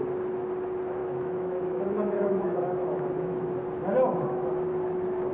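Indistinct background voices of people talking, over a steady hum and room noise.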